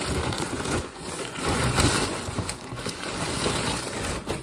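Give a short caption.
Packaging crinkling and rustling as bought pastries are unwrapped.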